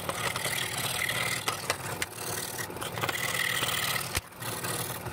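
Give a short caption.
Scroll saw running steadily, its fine blade reciprocating as it cuts through a wooden board. The sound cuts out abruptly a few times for a moment.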